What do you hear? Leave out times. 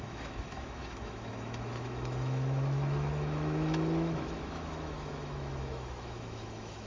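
Porsche 911 991.1 GT3's naturally aspirated 3.8-litre flat-six, heard from inside the cabin while lapping.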